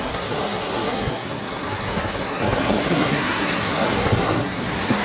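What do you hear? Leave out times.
Sea waves surging and breaking against a granite shoreline, with wind buffeting the microphone.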